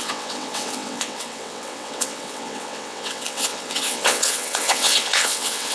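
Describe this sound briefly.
A sheet of A5 paper being folded and creased by hand.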